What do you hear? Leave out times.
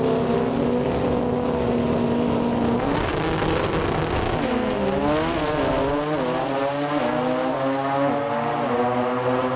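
Drag-race Toyota Starlet engines held at high, steady revs during smoky burnouts, tyres spinning on the pavement.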